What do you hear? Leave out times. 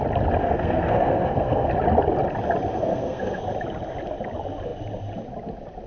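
Scuba divers' breathing heard underwater.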